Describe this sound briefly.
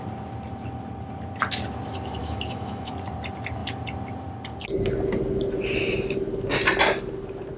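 Close-miked chewing of Schezwan paneer fried rice with raw onion slices: many small wet mouth clicks and smacks.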